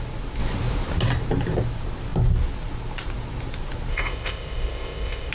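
Light clicks and taps of metal reel parts as the handle and its retaining nut are fitted onto a Canyon Reels HS-13 conventional fishing reel and tightened by hand. There are two heavier knocks, about one and two seconds in.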